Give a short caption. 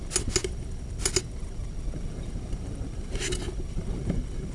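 Sewer inspection camera's push cable being fed into a cast iron drain: irregular sharp clicks and scrapes over a steady low rumble.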